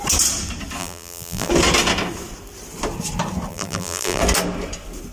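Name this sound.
elevator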